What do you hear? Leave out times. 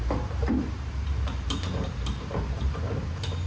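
Irregular metallic clicks and ticks of a hand wrench being worked on a bolt of a VW Beetle engine, over a steady low hum.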